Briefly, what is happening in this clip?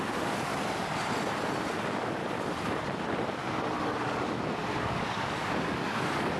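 Freeway traffic noise from many cars passing on a multi-lane highway, their tyres and engines blending into one steady, continuous rush.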